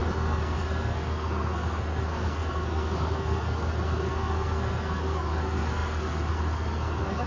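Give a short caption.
Combine harvester's diesel engine running steadily under way, a deep drone with a steady hum above it, heard from the open cab.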